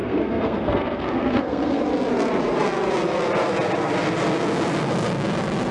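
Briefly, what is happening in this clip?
Aircraft flying past with a loud, continuous rushing noise.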